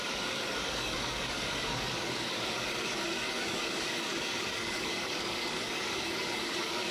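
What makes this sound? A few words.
background noise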